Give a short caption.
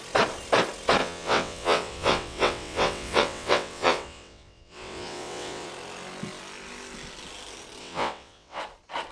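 Dried garlic cloves rubbed and tossed on a plastic tray to shake off their papery skins.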